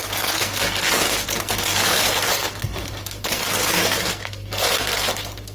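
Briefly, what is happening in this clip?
Clear plastic packet crinkling as bundles of embroidery floss are pushed back into it and the bag is pressed flat by hand, going on and off with a few short breaks.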